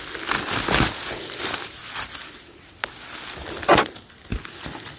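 Rustling and crackling of forest-floor vegetation, with a sharp click about three seconds in and a louder snap about a second later.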